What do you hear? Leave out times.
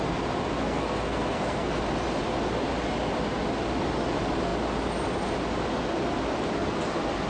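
Washington Metro 3000-series railcar running through a tunnel and slowing into a station.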